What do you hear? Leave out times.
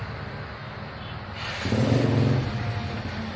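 A motor vehicle's engine running.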